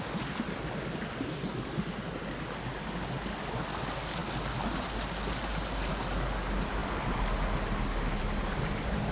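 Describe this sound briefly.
Shallow creek water rippling and rushing over rocks.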